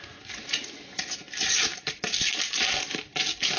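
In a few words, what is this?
sticker packet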